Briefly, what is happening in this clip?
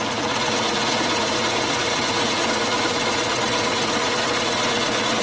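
Consew sewing machine stitching a straight seam through a seat-cover panel.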